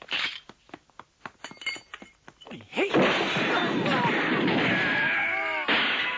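Metallic clicks of a revolver being reloaded. Then, from about two and a half seconds in, a sudden loud barrage of gunfire with bullets striking and ricocheting off the walls.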